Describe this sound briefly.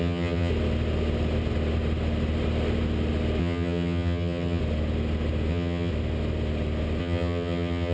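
Light aircraft's piston engine and propeller running steadily in flight, heard inside the cabin as a constant drone with a strong low hum.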